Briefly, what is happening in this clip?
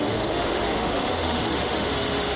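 Woodworking power machinery running steadily with a loud, even mechanical noise and a low hum.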